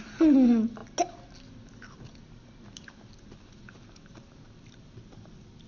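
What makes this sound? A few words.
child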